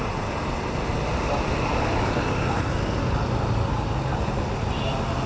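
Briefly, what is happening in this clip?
Steady city street traffic: cars, pickups and motorbikes passing.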